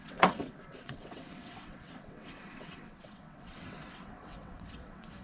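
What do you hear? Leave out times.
Screwdriver turning the screw of a carburettor's front mounting clamp on a scooter to loosen it.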